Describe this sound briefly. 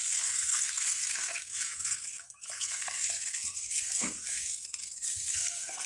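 Rustling of capsicum leaves and stems as hands move through and handle the plants.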